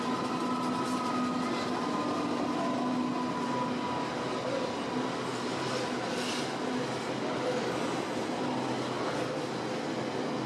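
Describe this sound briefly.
Intermodal freight trains passing: the last wagons of one train rumble by.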